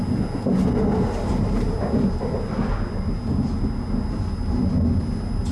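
Running noise of a Kintetsu 80000 series 'Hinotori' electric train heard from inside at the front: a steady low rumble of wheels on rail that swells and eases a little.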